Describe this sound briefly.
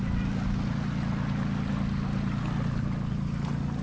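A small boat's engine idling steadily with a low, even hum, with wind and water noise.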